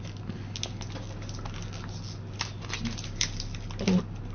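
Clear plastic packaging crinkling in the hands as a small webcam accessory is unwrapped, in scattered short crackles.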